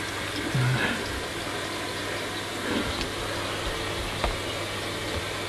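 Low steady hum with faint running water from a reef aquarium's circulation pumps and overflow.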